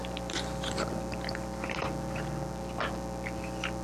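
Oracle cards being shuffled and laid down on a table: a few faint, sharp clicks and snaps, spaced about a second apart.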